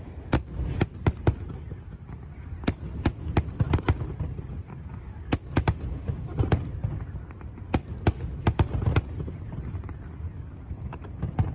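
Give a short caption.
Aerial fireworks display: a low continuous rumble of shell bursts.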